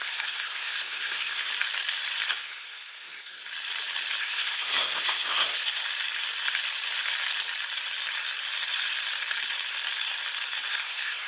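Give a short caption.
Salt-marinated mackerel frying in olive oil in a covered pan, sizzling steadily.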